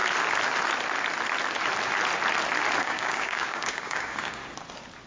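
A congregation applauding. The clapping dies away about four seconds in.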